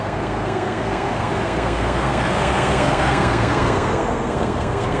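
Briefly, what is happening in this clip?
Street traffic noise.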